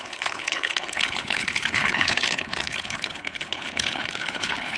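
Hard plastic rear wheels of a drift trike grinding and sliding over rough asphalt as it turns, a steady gritty scrape full of small ticks.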